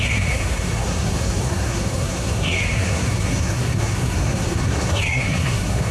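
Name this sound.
bird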